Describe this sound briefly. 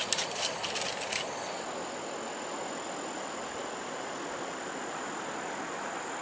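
Insects trilling in short repeated high pulses over a steady background.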